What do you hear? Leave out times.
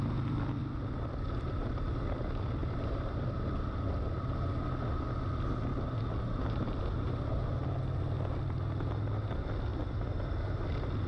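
Harley-Davidson Sportster's V-twin engine running steadily at road speed.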